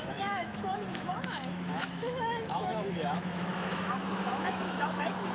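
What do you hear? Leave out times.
Race car engines running on the circuit.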